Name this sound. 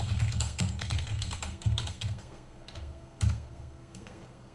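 computer keyboard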